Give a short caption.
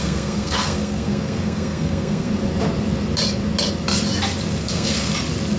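Frying in a wok in a restaurant kitchen: a steady sizzle over the constant hum of the range, with a few sharp metal clinks of the ladle against the wok.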